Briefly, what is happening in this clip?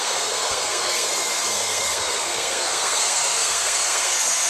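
DeWalt 8¼-inch table saw running at full speed with a steady high whine while a board is ripped through the blade.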